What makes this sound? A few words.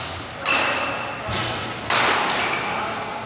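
badminton rackets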